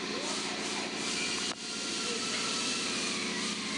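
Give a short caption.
A steady mechanical hum with a thin whine whose pitch drifts slowly down.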